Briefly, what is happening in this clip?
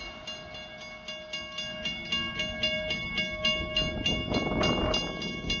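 Three mechanical railway crossing bells clang in rapid, regular strikes.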